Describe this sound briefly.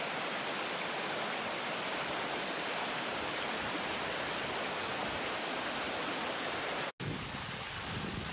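Floodwater from heavy rain rushing down a normally dry rambla, cascading over rocks and a small stone weir in a steady, even rush.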